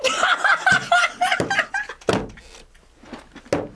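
A teenage boy's high-pitched laughter, with several sharp thumps mixed in, the last about three and a half seconds in.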